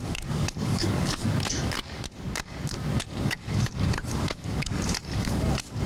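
Hands clapping in a steady rhythm, about three claps a second: a hand-clapping game, each player's palms striking together and against a partner's palms.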